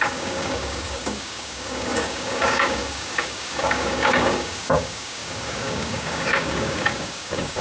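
Light clicks and knocks of small metal parts being handled and fitted: a follower shaft going into the head of a DIY turntable camera gimbal. The sharpest click comes about four and a half seconds in, over a faint steady hum.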